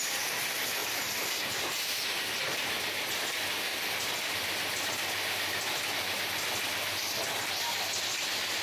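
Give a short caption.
Automatic cartoning and film-wrapping packaging line running: a steady, dense mechanical clatter of many small clicks and knocks over a low hum.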